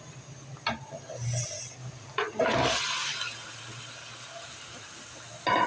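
Raw chicken pieces scraped off a plate with a silicone spatula into hot oil and masala in a steel pot. A few light knocks of spatula on plate and pot are followed, about two and a half seconds in, by a burst of sizzling as the chicken goes in, which then settles to a soft steady sizzle.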